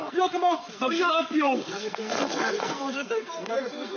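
Men's voices talking; speech only.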